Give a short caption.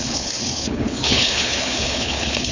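MIG welding arc on a steel bail-arm joint, run on solid wire under 80/20 argon–CO2 shielding gas.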